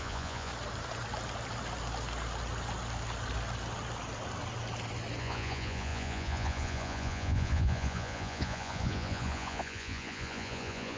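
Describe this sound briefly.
Muddy flash-flood water running in shallow channels over gravel: a steady rushing with a low rumble beneath it, broken by a few short knocks.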